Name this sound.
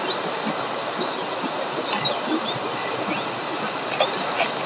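bird flock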